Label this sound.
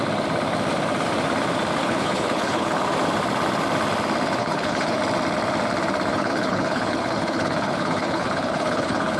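engine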